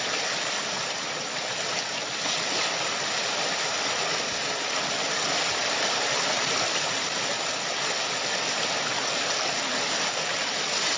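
Whitewater rapids rushing steadily over rocks, close by and loud.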